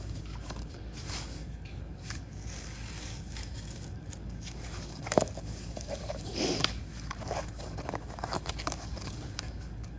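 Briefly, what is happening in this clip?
X-Acto knife cutting through cardboard while the cardboard is flexed and handled to free a cut-out that is still caught on the back. Faint, scattered short scrapes and crackles over a low steady hum.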